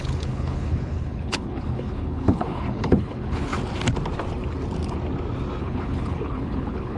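A small fish splashes back into the water at the very start, then a few sharp knocks and clunks on the kayak's hull and gear over a steady low rumble.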